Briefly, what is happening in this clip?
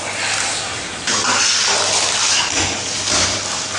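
Irregular bursts of cloth rustling and scuffing.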